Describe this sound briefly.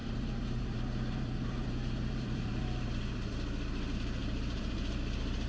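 Caterpillar D11 bulldozer's diesel engine running hard while it works dirt in the pit.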